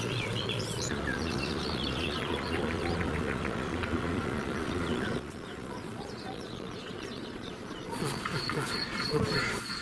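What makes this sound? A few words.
birds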